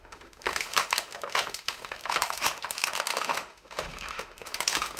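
Action-figure packaging crinkling and crackling in irregular bursts as the figure is pulled out of its box, with a short lull about two thirds of the way through.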